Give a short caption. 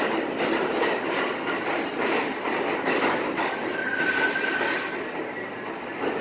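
R46 subway train on the A line running along the platform and slowing, its wheels clattering rapidly over the rail joints.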